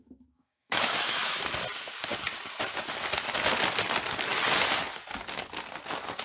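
Kitty litter poured from a plastic bag onto a concrete floor: a dense, gritty hiss of granules that starts suddenly about half a second in and tapers off near the end.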